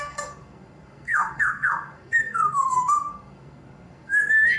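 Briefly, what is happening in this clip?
African grey parrot vocalizing on its own: a string of sharp clicks and short whistles.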